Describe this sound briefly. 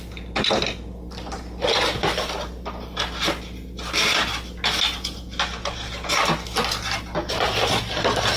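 Hard plastic Play-Doh tools being pulled out of a cardboard box insert and set down.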